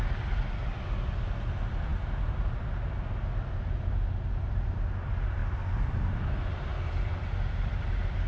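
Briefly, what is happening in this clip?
Semi-truck's diesel engine running with a steady low rumble and road noise, heard from inside the cab.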